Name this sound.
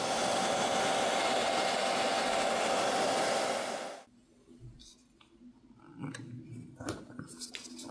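hair dryer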